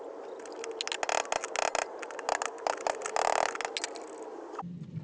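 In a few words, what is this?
hammer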